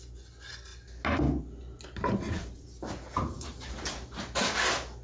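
A pine board set down on a plywood crosscut sled with one sharp wooden knock. It is followed by scattered light clicks and rubbing as a metal square is fetched from the bench, with the table saw switched off.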